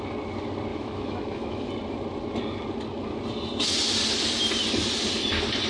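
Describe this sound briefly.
Interior of a NefAZ 5299 city bus standing with its engine idling in a steady low rumble.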